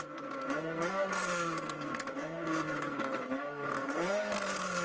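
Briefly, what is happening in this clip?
Renault Clio 197's 2.0-litre four-cylinder engine revved repeatedly from idle through an exhaust with the decat pipe and centre silencer removed, heard at the tailpipes.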